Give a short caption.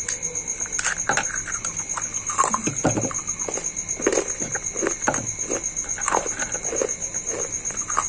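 Mouth crunching and chewing pieces of a baked clay diya (terracotta oil lamp) coated in paste.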